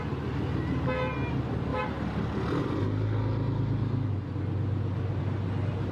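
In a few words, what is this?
car horn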